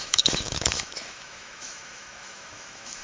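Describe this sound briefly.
Camera handling noise.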